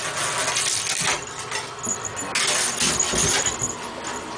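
A cat's paws and claws scrabbling and skidding on the floor of an empty bathtub in several short scratchy bursts. The bursts come in a cluster at the start and again about two and a half to three and a half seconds in.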